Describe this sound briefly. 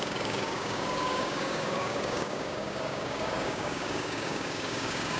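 Go-kart engine running hard as the kart is driven around the track, heard close from the driver's seat, its pitch rising and falling with the throttle through the corners.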